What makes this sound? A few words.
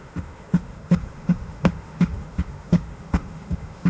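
sledgehammer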